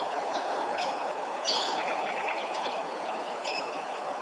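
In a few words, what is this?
birds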